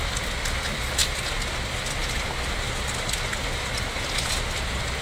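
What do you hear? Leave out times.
Steady rain falling, with scattered sharp ticks through it.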